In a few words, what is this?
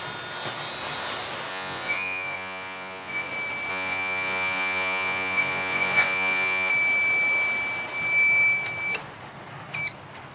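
UPS alarm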